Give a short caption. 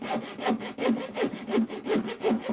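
Coping saw cutting a curve into a wooden board by hand: a steady run of quick back-and-forth strokes, stopping briefly several times.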